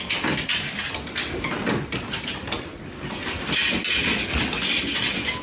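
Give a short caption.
Irregular light clicks and rattles of a wheelchair rolling over tile floor and through a doorway.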